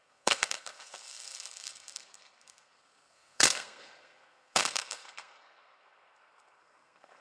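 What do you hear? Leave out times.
Weco Metropolis 101-shot fireworks battery firing.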